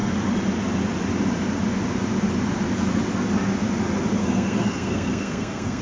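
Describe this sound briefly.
JR 381 series electric limited express standing at the station platform, a steady low hum from the train's running equipment.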